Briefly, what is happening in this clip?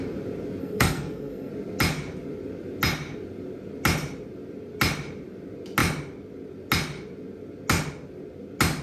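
Blacksmith's hand hammer striking hot steel on an anvil.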